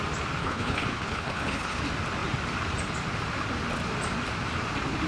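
Steady outdoor background hiss, even and unbroken, with three faint short high chirps scattered through it.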